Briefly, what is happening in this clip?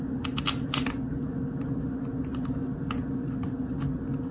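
Scattered small metallic clicks and taps of screws and a screwdriver as the top section of a Getrag DCT470 mechatronic unit is screwed back onto its valve body. The clicks come in small clusters.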